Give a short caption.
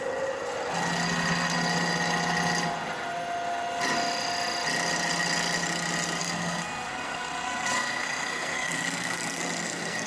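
STYLECNC STL3080 mini CNC wood lathe running and turning a wooden blank.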